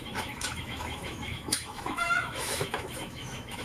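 A chicken clucking briefly about two seconds in, over the soft clicks and smacks of people eating with their hands.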